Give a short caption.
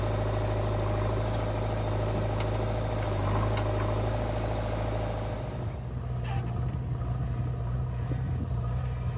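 Diesel engines of a JCB 3DX backhoe loader and farm tractors running steadily near idle, a deep even hum.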